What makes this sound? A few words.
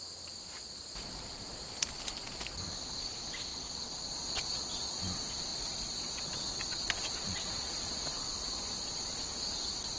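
insects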